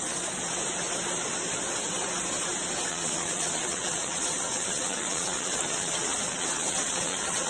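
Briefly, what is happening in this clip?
Rows of high-speed punch presses stamping brass strip into hollow plug pins, all running at once as a loud, steady mechanical din in which no single stroke stands out.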